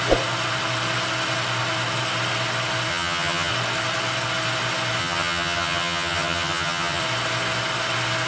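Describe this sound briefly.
Small metal lathe running steadily under power feed, a carbide insert taking a turning cut along a steel bar, with steady tones over the machine noise. The cut is chattering, which the machinist puts down to too deep a cut for so small a lathe.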